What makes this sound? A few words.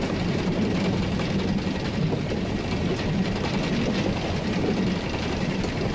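steam whistle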